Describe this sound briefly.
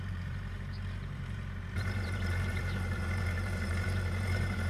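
Zetor 4011 tractor's diesel engine running steadily while it pulls tine harrows across tilled soil.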